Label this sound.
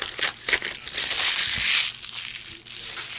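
card pack wrapper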